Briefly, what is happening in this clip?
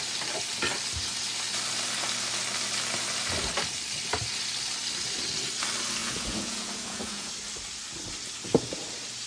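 New York strip steak sizzling in oil in a nonstick frying pan, with scattered clicks and knocks of utensils.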